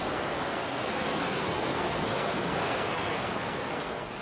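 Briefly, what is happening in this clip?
Ocean surf.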